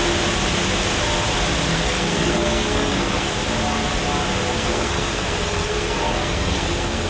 Tempelhofer Feld, Berlin, Deutschland - wind in poplar trees, church bells
place revisited on a hot summer day
(SD702, AT BP4025)
Berlin, Germany, 9 June 2014, 10:55